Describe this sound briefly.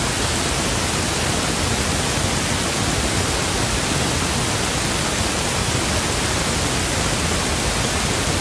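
Steady, unchanging static hiss spread evenly across all pitches, with no other sound standing out from it.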